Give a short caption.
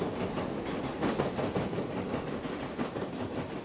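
A train led by three diesel locomotives at speed: their engines' low rumble grows as they approach.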